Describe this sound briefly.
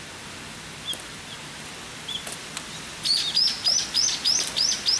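A small bird singing: a couple of faint high chirps.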